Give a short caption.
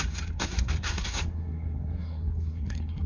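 Close-miked eating sounds: chewing a chicken taco and picking at it with the fingers.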